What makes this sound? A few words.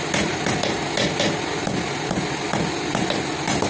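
hammer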